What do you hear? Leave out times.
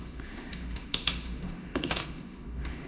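Loose coins clinking as they are handled and set down one at a time while being counted: a scatter of separate light clicks and chinks.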